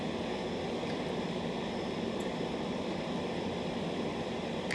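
Steady mechanical hum and hiss of workshop background noise, like a running ventilation fan, with a single sharp click near the end from the hand screwdriver working a screw out of the power seat's metal frame.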